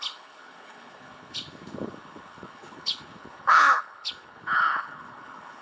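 Large-billed crow giving two loud, harsh caws about a second apart, near the middle. Short, high chirps come in between them, four times.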